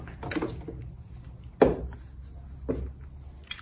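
Heavy metal vise parts and tools handled on a workbench: a sharp clank about two seconds in, a smaller knock about a second later, and light rattling of tools around them.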